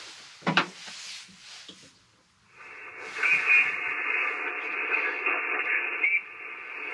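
ICOM IC-705 shortwave transceiver's speaker playing single-sideband receiver hiss and static, thin and narrow in tone, coming on about two and a half seconds in. Before it comes on there is a faint hiss and a single knock about half a second in.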